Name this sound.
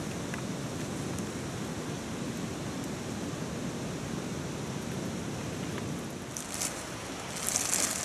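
noise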